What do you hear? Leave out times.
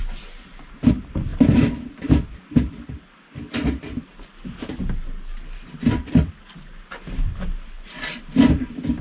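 Irregular knocks, clunks and scrapes as a black metal through-the-wall stovepipe thimble is handled and pushed into a round hole cut in wooden siding.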